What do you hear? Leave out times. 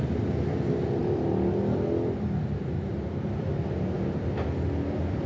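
Steady rumble of road traffic passing below.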